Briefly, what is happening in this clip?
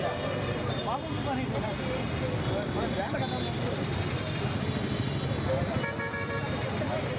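Street ambience of a marching crowd: many voices over passing traffic.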